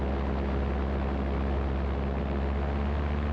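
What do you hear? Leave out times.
Paramotor engine and propeller running steadily in flight.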